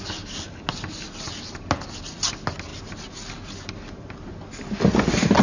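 Chalk scratching on a blackboard as characters are written, in short, irregular strokes, with a louder stretch of noise about five seconds in.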